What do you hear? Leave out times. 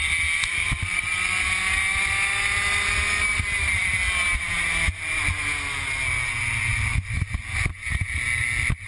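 Racing kart's two-stroke engine heard from on board, its pitch climbing and dropping again and again as it accelerates and slows through a lap.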